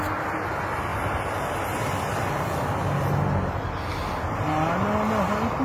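Road traffic passing on a highway below, a steady rush of car noise mixed with wind on the microphone. A short wavering pitched sound rises and falls a little after four and a half seconds in.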